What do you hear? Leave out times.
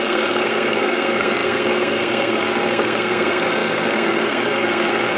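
A small motor-driven mechanism whirring steadily at one even pitch.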